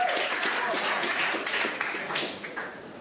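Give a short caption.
Crowd applauding and cheering.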